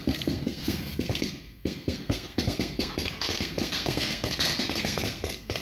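A rapid series of dull, low thumps, a few a second, with a short break about one and a half seconds in.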